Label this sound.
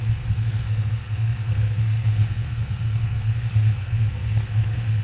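motorcycle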